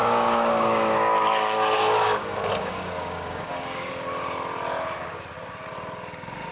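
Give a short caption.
Shelby GT350R's V8 engine at speed, a car driving past.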